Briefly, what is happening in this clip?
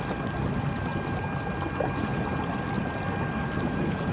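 Newport NK180 electric trolling motor driving a kayak at speed: a steady thin whine over the rush and splash of water along the hull and wake.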